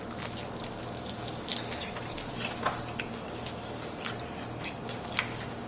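Close-miked chewing of sticky, sauced chicken wings: faint, irregular wet mouth clicks and smacks over a low steady hum.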